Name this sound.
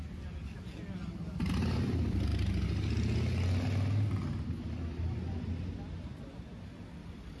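car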